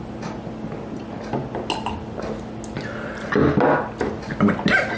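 A few light clicks of glass on the table, then two loud coughs in quick succession about three and a half seconds in, and a few smaller throat sounds after: a reaction to a shot of liquor just downed.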